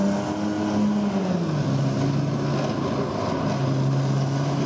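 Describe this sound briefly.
CVR(T) light tracked armoured vehicle's engine driving past on the road, its pitch rising and falling again and again as it accelerates and changes gear.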